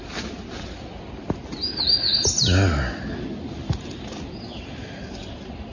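A bird calling about one and a half seconds in: a wavering high whistle that ends in a quick falling note. A man's brief low voiced sound overlaps its end, over faint outdoor background with a few small clicks.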